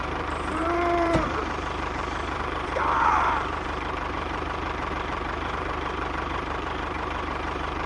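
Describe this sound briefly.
A small motor running steadily with a hum.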